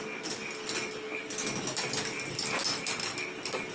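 K'NEX ball machine running: plastic balls clicking and clattering irregularly along the plastic tracks and parts, over a steady motor hum.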